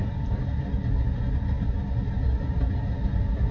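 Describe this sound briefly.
Steady low rumble of background noise inside a parked car's cabin.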